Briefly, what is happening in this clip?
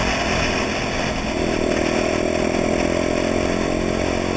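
Honda Dax moped's small single-cylinder four-stroke engine under way, heard from the rider's seat. Its revs climb and drop back again and again through the ride.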